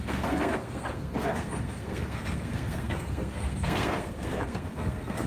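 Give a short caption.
Sawmill log-handling machinery running.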